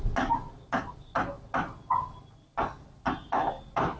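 Marker pen writing on a writing board: about a dozen short squeaky strokes as words are written out, with a dull bump right at the start.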